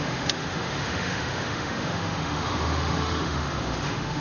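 Honda CBR600 inline-four engine idling steadily, a little stronger about three seconds in, with a sharp click about half a second in.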